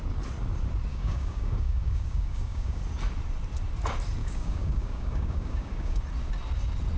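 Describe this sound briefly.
Historic electric tram approaching along its track and rolling past close by, with a few clicks. A steady low rumble of wind on the microphone runs under it.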